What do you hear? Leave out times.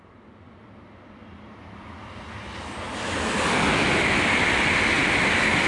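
E2 series Shinkansen passing at high speed.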